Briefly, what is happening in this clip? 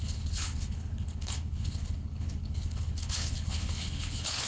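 Aluminium tin foil crinkling and crumpling in short bursts as it is wrapped and pressed around a child's body.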